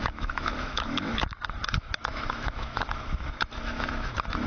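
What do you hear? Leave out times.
Dirt bike engine running hard on a rocky trail.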